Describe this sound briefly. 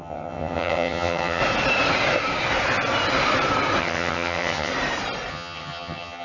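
Passenger train passing close by at speed through a level crossing.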